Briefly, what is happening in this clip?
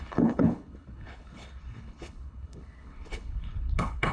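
Steel brick trowel scraping mortar along the top of a brick course and striking the bricks: short rasping strokes, quick runs of clicks and a few sharp knocks.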